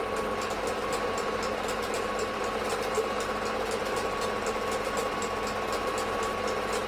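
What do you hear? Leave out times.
Film projector running: a steady, rapid mechanical clatter from the film-advance mechanism, with a steady whine and an occasional louder click.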